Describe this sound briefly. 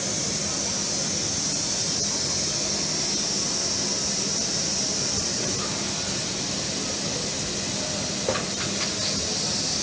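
Packaging machinery running: a steady high hiss over a constant low hum.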